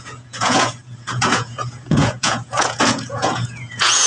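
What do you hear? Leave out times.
Unboxing handling noise: a small framed solar panel knocking and rustling against a cardboard box and plastic wrapping.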